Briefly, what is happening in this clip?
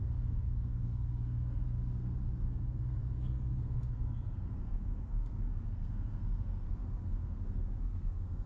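Toyota Innova Venturer 2.0, a 2.0-litre four-cylinder petrol MPV, on the move: a steady low rumble of engine and road noise.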